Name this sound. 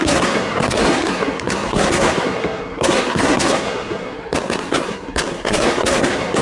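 fireworks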